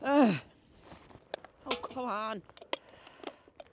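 Wordless human vocal sounds: a short falling groan near the start and a longer wavering 'oh' around two seconds in, over scattered sharp clicks and knocks of gear being handled as a backpack is taken off and set down on the ground.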